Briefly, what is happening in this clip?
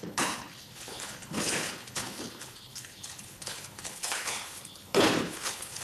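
Rustling, scraping and light clattering as plastic tubing and a foil kit pouch are handled on a wooden table.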